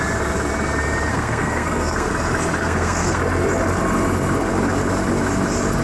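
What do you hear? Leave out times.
Agusta A109 helicopter on the ground with its rotors turning.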